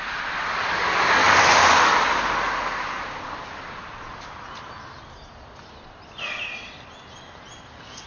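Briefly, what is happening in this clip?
A car driving past on the street.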